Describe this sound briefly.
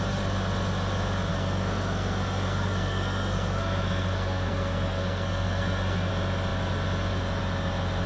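Side-by-side UTV's engine running at a steady pace while driving, heard from on board: a steady, unbroken drone.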